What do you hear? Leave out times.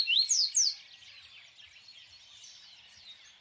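Songbirds singing.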